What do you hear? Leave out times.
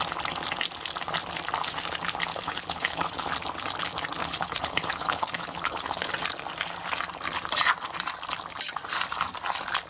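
Chicken curry simmering in the pan: a steady bubbling and sizzling full of small pops.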